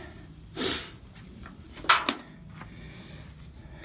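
Two sharp clicks close together about two seconds in, with softer rustling handling noise about a second in and near the end.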